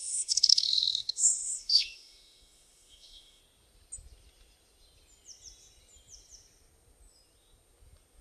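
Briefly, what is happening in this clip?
Small birds chirping in several short bouts, separated by stretches of faint, steady background noise.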